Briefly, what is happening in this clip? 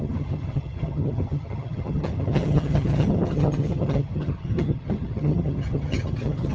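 Trenitalia regional train coaches running at speed, heard from an open window: a steady rumble of wheels on rail with scattered knocks and rattles.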